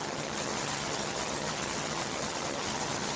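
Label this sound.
waterfall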